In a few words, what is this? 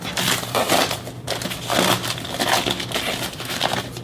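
plastic wrap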